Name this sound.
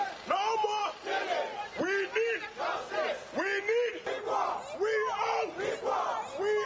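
crowd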